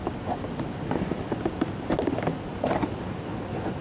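Clear plastic blister packaging crinkling and clicking as it is handled and turned over, with a few sharper crackles about two seconds in and again a little later.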